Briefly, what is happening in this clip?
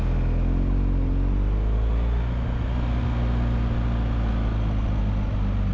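BMW GS motorcycle engine running on a mountain downhill ride, with wind noise.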